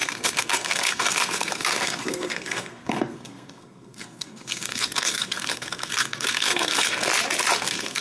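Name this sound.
card pack wrapper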